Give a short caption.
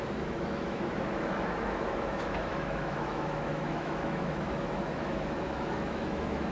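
New York City subway train approaching along open track.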